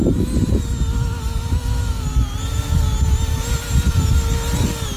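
The electric motors and propellers of an E-flite Convergence VTOL model aircraft whine at a steady pitch while it sets down, then spool down with a falling pitch near the end. Strong wind buffets the microphone throughout.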